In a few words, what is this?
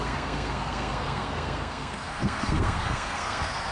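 wind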